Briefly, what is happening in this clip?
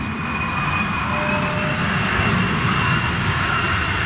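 A steady low rumble with a thin, steady high-pitched whine through it, and a few faint bird chirps and soft repeated ticks over them.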